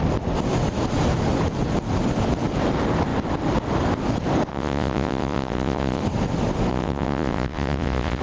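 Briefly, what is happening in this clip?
Wind from the hang glider's flight rushing over the microphone of a camera mounted on the glider: a steady, loud buffeting noise.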